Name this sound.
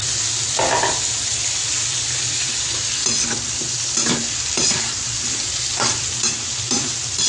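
frying food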